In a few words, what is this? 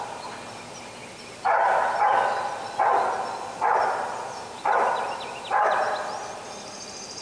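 animal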